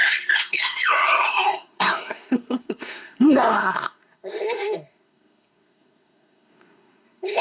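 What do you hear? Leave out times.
A toddler laughing in several separate bursts, high-pitched giggles broken by short pauses.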